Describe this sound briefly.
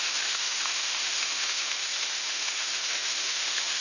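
Small waterfall splashing down a rock face onto stone, a steady hiss of falling water.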